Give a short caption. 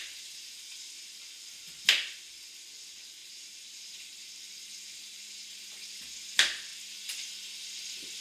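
Diced bacon beginning to fry in a cast-iron pan.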